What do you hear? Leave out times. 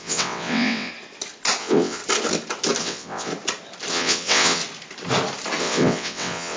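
Clear plastic shrink wrap being peeled off a laptop box: irregular crackles and snaps.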